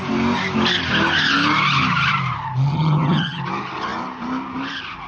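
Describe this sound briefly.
Car engine revving up and down while the tyres screech, the car doing burnouts and donuts in its own tyre smoke.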